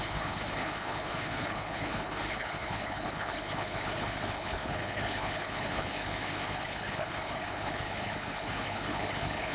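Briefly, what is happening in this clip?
Fiat 480 tractor's three-cylinder diesel engine running steadily, driving a tractor-powered thresher, with the engine and threshing drum making one continuous drone.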